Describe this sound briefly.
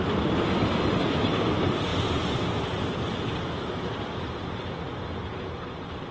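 A train passing by on the rails.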